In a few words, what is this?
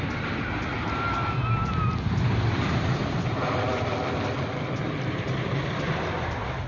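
roller coaster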